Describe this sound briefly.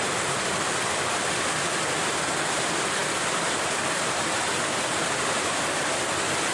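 Mountain stream rushing and splashing in small cascades over mossy boulders.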